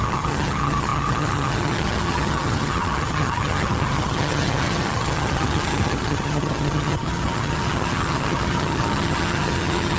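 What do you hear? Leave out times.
Go-kart engine heard onboard, its pitch repeatedly rising and falling as it accelerates and backs off, over a steady rushing noise.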